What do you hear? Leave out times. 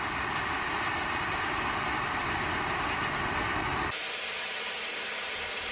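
Homemade chlorate-propellant solid rocket motor burning: a loud, steady rushing hiss of exhaust. The central channel cored through the fuel makes it burn fast enough to give thrust.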